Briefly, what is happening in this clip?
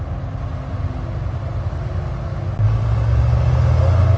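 Heavy diesel engine of construction equipment running under varying load.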